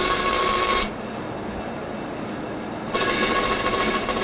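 Bandsaw cutting through a thin, bent wooden spoon blank: two short cuts, each a dense hiss with a steady high tone. The first cut ends about a second in, and the second starts about three seconds in.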